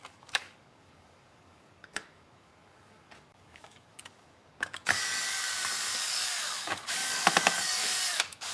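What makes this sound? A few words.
cordless drill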